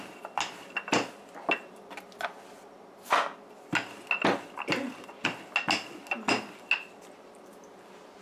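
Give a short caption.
Wooden rolling pin rolling roti dough thin on a bamboo cutting board: a run of sharp, irregular knocks and clacks as the pin and board strike, with short pauses between strokes.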